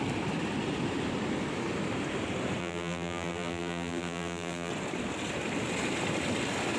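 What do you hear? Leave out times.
Muddy floodwater rushing in a steady torrent.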